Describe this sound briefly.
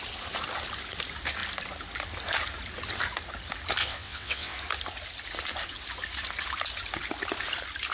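Feet and a dog's paws splashing and stepping through a shallow, trickling creek, with many short sharp ticks of steps on wet stones.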